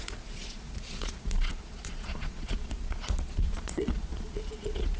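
Close-up clicks and taps of a small amber glass bottle and its black cap being handled and fingered, with soft low thuds of hands near the microphone and a brief squeaky tone about four seconds in.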